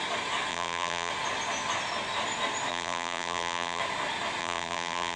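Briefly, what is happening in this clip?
Model Shay geared steam locomotives running slowly on layout track: a steady train running noise with a light hiss, and a few faint high squeaks now and then.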